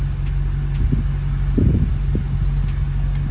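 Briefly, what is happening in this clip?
Maserati GranTurismo's V8 idling with a steady low hum, heard from inside the cabin.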